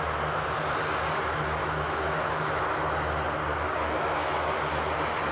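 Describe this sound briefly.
Steady jet noise from the Rolls-Royce engines of a Boeing 777-200ER on final approach and landing.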